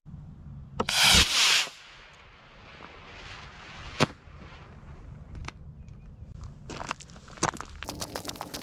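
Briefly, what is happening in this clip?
Estes A8-3 black-powder model rocket motor igniting and burning as the rocket lifts off: a short loud hiss that fades away, heard again in several further bursts with sharp pops in between.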